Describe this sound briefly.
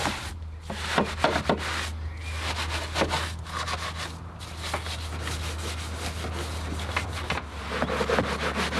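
A long detailing brush scrubbing the soapy engine bay in quick, uneven rubbing strokes, over a low steady hum.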